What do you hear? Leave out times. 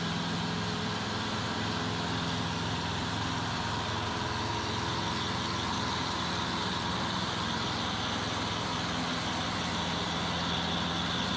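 Carlton SP8018 TRX stump grinder running hard as its cutter wheel grinds into an oak stump.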